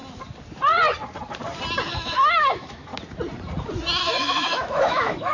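Goats bleating on a farm: about five separate wavering calls, each rising then falling in pitch, coming every second or two.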